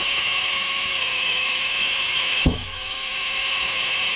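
Two aircraft jet-engine igniter plugs sparking nonstop from 12-volt high-voltage ignition modules: a loud, steady crackling buzz. A sharp pop comes about two and a half seconds in, as gas from a canister is lit by the sparks.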